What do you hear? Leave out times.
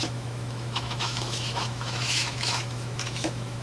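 Paper and cardstock rustling as a paper tag is slid out of a cardstock tag pocket in a scrapbook album and pushed back in, with light taps and clicks of card against card.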